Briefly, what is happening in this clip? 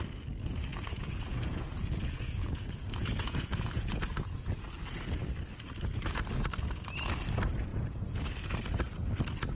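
Downhill mountain bike ridden fast over a dirt trail: a steady rush of wind on the microphone mixed with the constant rattle and clatter of the bike over the rough ground, with a few short high squeaks along the way.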